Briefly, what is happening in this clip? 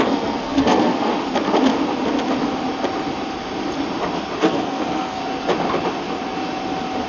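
Nagoya Municipal Subway 5050 series train (unrenewed set 5176H) running between stations: a continuous rumble of wheels on rail.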